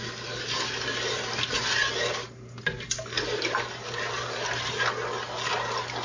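Wooden spoon stirring a jelly mixture of wild onion water, sugar and pectin in a pot, a steady swishing slosh with a few sharp knocks of the spoon against the pot, the loudest about three and a half seconds in.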